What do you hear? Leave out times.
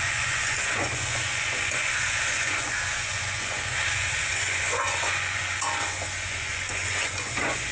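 Cauliflower, baby corn and other chopped vegetables sizzling in a wok while a metal spatula stirs them, scraping and clicking against the pan now and then. A low steady hum runs underneath.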